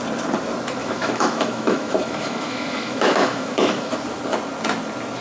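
Irregular light clicks and ticks of a small Torx screwdriver turning the retention-frame screws of a Threadripper TR4 CPU socket, the sharpest few clicks coming about three seconds in.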